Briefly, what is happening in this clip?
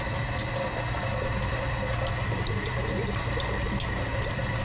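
Kitchen faucet running in a thin stream onto wet poster board in a stainless-steel sink: a steady splashing hiss with small scattered drips and patters, as ink is rinsed off a tempera resist painting.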